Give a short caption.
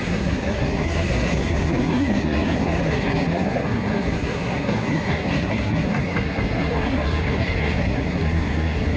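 Grain hopper wagons of a freight train rolling past: a steady rumble of steel wheels on the rails, with clicks from the wheels over the track.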